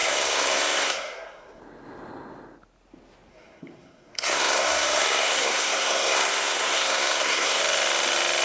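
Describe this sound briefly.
Graco TC Pro handheld airless paint sprayer running with the trigger held, its piston pump buzzing hard as it sprays paint.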